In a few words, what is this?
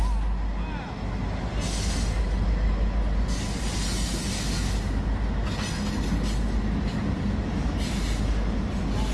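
freight train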